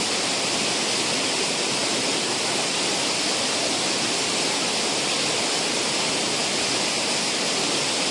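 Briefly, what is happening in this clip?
Steady rushing of a large waterfall, the Pliva falls at Jajce.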